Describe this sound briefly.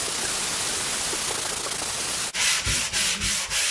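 Hand sanding block with sandpaper rubbing down dried body filler on a classic Mini's steel door panel.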